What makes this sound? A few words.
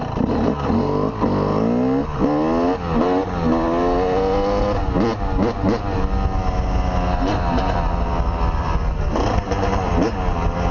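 dirt bike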